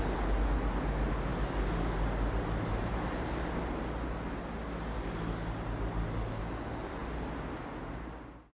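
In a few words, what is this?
traffic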